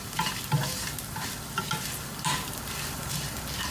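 Curry leaves, grated coconut and dried red chillies frying in a little oil in a small nonstick pan while a spoon stirs them: a faint sizzle with scattered scrapes and taps of the spoon, one sharper knock about two and a half seconds in.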